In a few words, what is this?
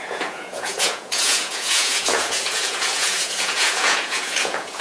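handling noise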